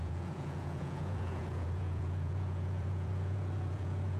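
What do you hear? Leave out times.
A loud, steady low mechanical drone with an even hiss over it, its hum growing and easing a few times.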